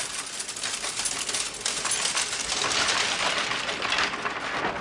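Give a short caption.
Linotype typesetting machine running.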